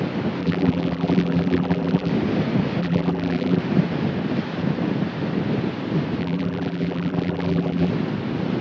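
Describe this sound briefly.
Steady road noise of a car driving: a continuous rumble of tyres and wind, with no single sound standing out.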